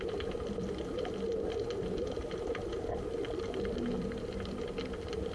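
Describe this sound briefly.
Muffled underwater ambience picked up through a camera's waterproof housing.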